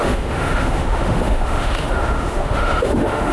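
Fishing reel being cranked while fighting a fish, a short squeak repeating about twice a second, over steady wind noise on the microphone.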